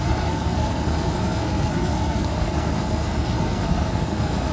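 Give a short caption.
Combine harvester running steadily while its unloading auger discharges wheat grain into a tractor trolley: a constant engine drone with a steady higher hum over it and no breaks.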